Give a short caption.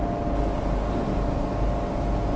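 Steady low rumble and hum inside an MRT train car standing at the platform, not yet moving.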